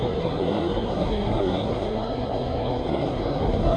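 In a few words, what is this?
ocean waves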